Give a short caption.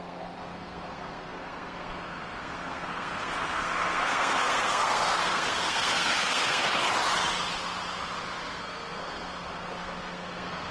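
Several cars passing one after another on a flooded freeway, their tyres spraying through water on the road.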